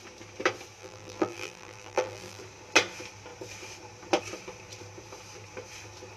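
A spoon stirring flattened rice (poha) on a stainless steel plate, with light clicks of the spoon against the steel, five of them spread over several seconds.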